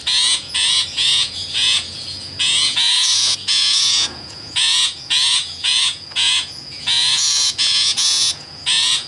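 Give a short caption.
Long-tailed shrike (pentet) calling: a fast, unbroken series of short, harsh, scolding calls.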